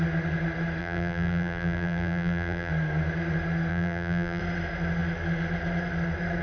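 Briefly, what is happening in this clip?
Drone's electric motors and propellers humming steadily in flight, heard up close from the drone's own camera.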